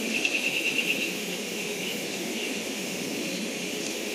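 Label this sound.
bird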